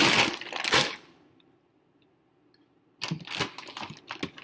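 Clear plastic grain spawn bags full of mycelium-bound rye crinkling and rustling as they are grabbed and moved, in two bursts: the first with a sharp crack about half a second in, the second a run of crinkles and clicks a couple of seconds later.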